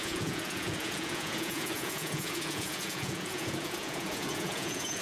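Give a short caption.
Miniature steam railway train hauled by the miniature steam locomotive Gizelle 61003 running along the track, heard from a passenger seat on the train: a steady rumble with continuous irregular clatter.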